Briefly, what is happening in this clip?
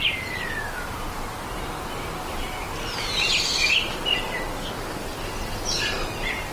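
Small birds chirping and calling in short scattered phrases.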